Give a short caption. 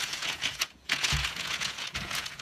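Sheets of parchment paper crinkling and rustling as a wooden rolling pin rolls pie crust dough flat between them, in strokes with a couple of short pauses and a few soft knocks.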